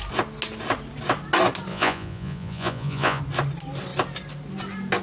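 Freshwater snails clattering against each other and the sides of a plastic basket as it is shaken: a run of sharp, irregular clicks, several a second.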